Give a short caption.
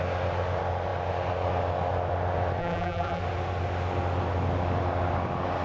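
Twin-turbofan business jet on approach with its landing gear down, its engines giving a steady drone.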